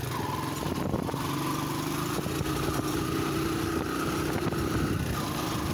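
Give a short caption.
Small motorcycle engine running under way.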